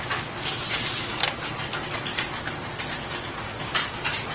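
Paper rustling, with scattered light taps and clicks as paper slides are handled.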